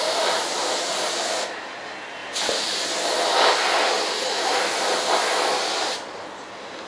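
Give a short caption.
Compressed-air paint spray gun hissing steadily as it sprays paint.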